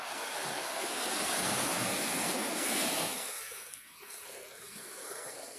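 Small waves of a calm sea washing onto a beach. One wash swells up over the first three seconds, then falls away about four seconds in.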